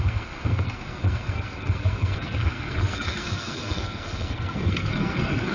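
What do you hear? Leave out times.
Scuba diver breathing through a regulator underwater.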